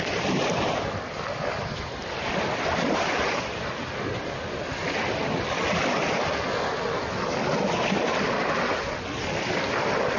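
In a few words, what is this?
sea waves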